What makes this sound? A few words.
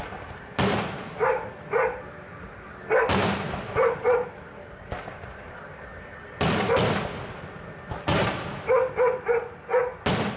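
fireworks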